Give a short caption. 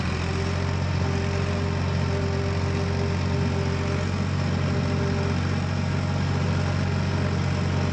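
Ford diesel tractor engine running steadily while driving a PTO rotary mower through grass.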